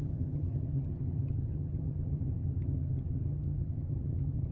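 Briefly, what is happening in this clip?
Inside the cabin of a CRJ900 at take-off thrust.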